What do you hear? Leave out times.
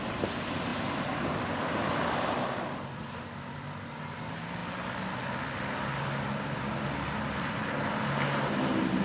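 Landing Craft Air Cushion (LCAC) hovercraft running their gas turbine engines, lift fans and propellers.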